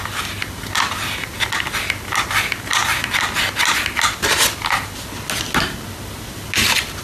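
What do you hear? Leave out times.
Stiff cardstock paper petals being handled, bent and pressed together.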